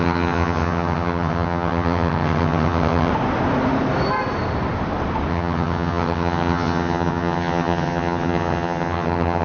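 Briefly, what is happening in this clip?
City street traffic with a New York City transit bus driving close past, its engine and tyres loud and steady.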